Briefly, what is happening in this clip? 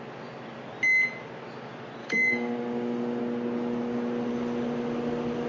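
Cetron microwave oven keyed on with three beeps.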